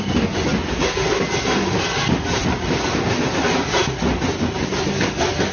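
Loud, continuous din of a festival crowd with a devotional group's drums and cymbals clattering without a break.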